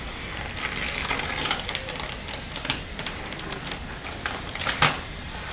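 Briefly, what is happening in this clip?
Gift-wrapping paper crinkling and tearing in small irregular rips as a small child pulls it off a box.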